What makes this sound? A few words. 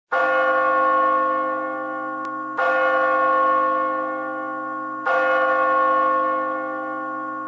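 church bell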